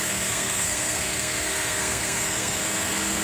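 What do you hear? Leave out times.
Jet boat engine at high throttle pulling a water tube, its note holding steady and loud over the rush of wind and spray.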